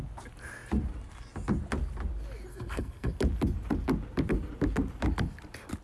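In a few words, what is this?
footsteps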